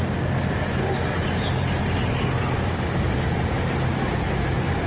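Outdoor ambience: an insect chirping high and short a few times a second over a low, steady rumble, with a brief whistled bird call near the end.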